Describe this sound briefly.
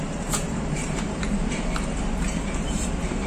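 A person biting into and chewing a crispy battered banana fritter (pisang goreng): a few soft crunches and mouth clicks scattered over steady room tone.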